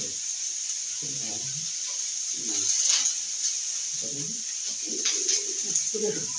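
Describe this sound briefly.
Short, scattered fragments of a person's voice, low murmurs and grunts rather than clear words, over a steady hiss.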